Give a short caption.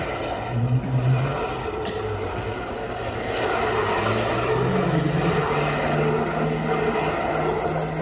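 Classic Mini's A-series engine revved hard as the car is driven around in a display on wet tarmac. There are two long loud bursts with the revs rising and falling, and a short lull between them.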